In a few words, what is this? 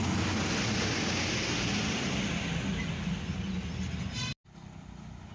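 truck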